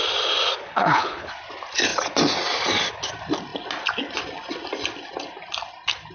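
Wet sucking slurps as marrow is drawn from a mutton nalli (marrow bone), with a short throaty sound about half a second in, followed by quick wet chewing and lip-smacking clicks.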